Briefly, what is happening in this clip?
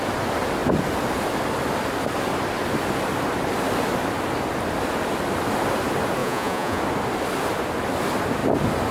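Wind buffeting the microphone in gusts over a steady rush of open sea water, heard from the deck of a moving ship.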